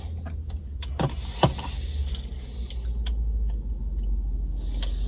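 Steady low rumble inside a car cabin, with a couple of sharp clicks about one and one and a half seconds in, the second the louder.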